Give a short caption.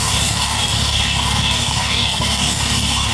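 IMT 549 DV tractor's diesel engine running steadily as it mows tall grass with a Vicon 165 rotary mower.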